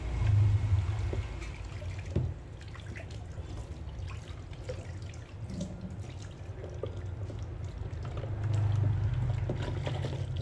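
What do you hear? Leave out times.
Tap water running and splashing into a stainless steel kitchen sink as a clear plastic food container is rinsed and scrubbed with a sponge, with occasional knocks and scrapes of handling.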